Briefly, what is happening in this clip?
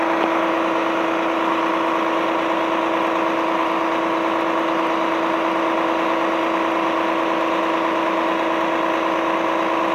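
Volvo FM fire truck's diesel engine running at a steady speed, driving the hydraulics that bring the aerial platform's boom slowly back.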